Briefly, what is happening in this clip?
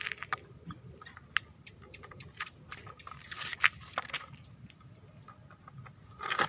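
A dog biting and chewing a plastic bottle.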